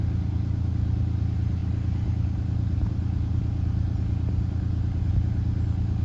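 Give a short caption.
A small engine idling, a steady low hum that grows slightly louder through the stretch.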